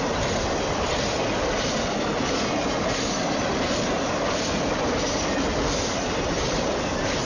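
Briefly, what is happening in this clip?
Triple Crown RoadRailer train, trailers riding on rail bogies, rolling past close by: a steady loud rolling noise of steel wheels on rail, with repeated clicking as the wheels cross rail joints.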